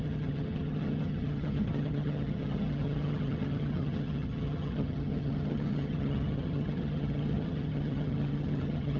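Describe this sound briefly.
The three-cylinder engine of a Benelli TnT 1130 Cafe Racer running steadily at road speed, heard from the rider's position.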